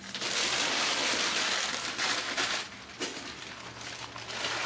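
Paper crackling and rustling at a Weber charcoal chimney starter whose briquettes have had a false start. It is loudest over the first three seconds and swells again near the end.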